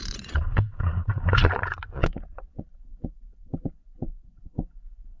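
Water hiss, then from about half a second in, muffled underwater sound through a submerged camera: a low rumble with thuds, followed by a string of sharp clicks and knocks about two a second over a low hum.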